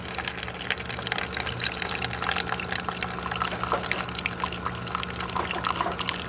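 Keurig K-Classic coffee maker brewing: a thin stream of hot coffee trickling and splashing into a paper cup, over a steady low hum.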